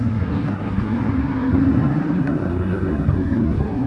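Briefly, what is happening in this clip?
Road traffic passing close by, the engines of several vehicles swelling and fading one after another over a steady rush of tyre noise.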